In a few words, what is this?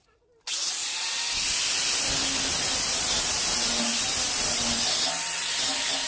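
angle grinder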